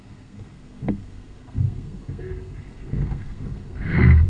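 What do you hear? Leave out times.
Small boat underway with its outboard motor running and water rushing past.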